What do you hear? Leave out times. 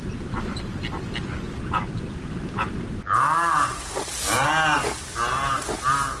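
A low, steady background rumble.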